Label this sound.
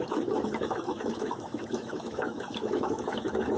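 purge hose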